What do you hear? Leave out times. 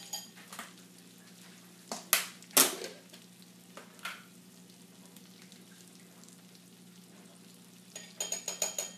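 Food sizzling as it fries in a pan over a steady low hum, with clinks and knocks of metal utensils against pans and dishes.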